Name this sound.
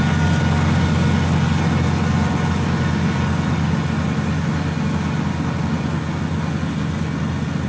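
tractor engine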